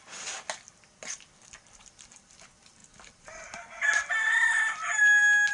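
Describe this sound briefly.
A metal spoon clinks and scrapes against a plate while grilled eggplant is mashed.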